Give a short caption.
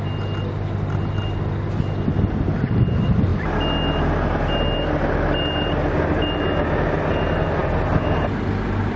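Diesel semi-truck engines running.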